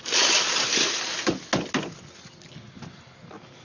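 Rust scale and dirt from car rocker panels poured off a plastic dustpan into a plastic wheelie bin, a grainy rattling pour for about a second, followed by three sharp knocks.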